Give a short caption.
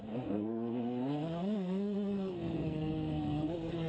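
KTM 125 EXC two-stroke single-cylinder enduro engine, heard from the rider's helmet, revving up and dropping back over and over as the rider accelerates and shuts off between corners and jumps on a tight dirt track.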